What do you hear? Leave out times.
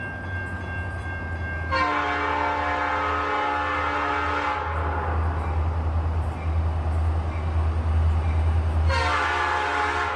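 An EMD diesel freight locomotive's air horn sounding the grade-crossing signal.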